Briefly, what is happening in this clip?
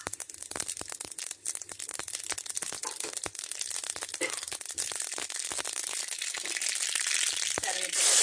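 Mustard seeds crackling and popping in hot oil in a small kadai as they splutter during tempering, many sharp pops.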